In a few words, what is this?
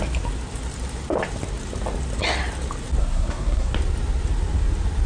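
eating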